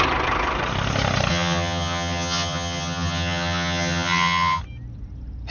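A steady motor running as a toy tractor drives through sand, with a brief high tone just before the sound drops away about four and a half seconds in.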